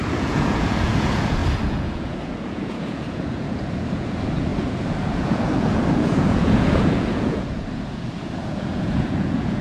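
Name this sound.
ocean waves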